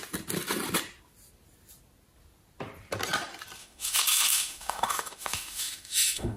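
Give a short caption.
Hands handling and squeezing rubber squishy toys.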